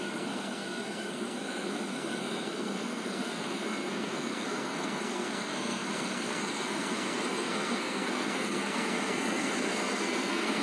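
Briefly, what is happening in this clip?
Electric freight locomotive passing close by with a loud, steady mechanical drone.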